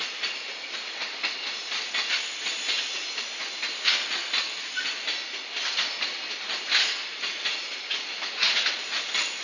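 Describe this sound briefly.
Loaded container flat wagons of a long freight train rolling past, their wheels clacking over rail joints in a quick, uneven rhythm over a steady rumble of running noise.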